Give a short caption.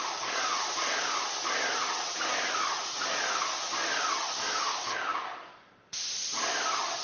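Graco Magnum X5 airless paint sprayer spraying primer onto a wooden beam.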